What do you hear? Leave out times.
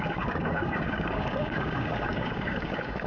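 Scuba divers' exhaled bubbles gurgling and regulator breathing, heard through an underwater camera housing.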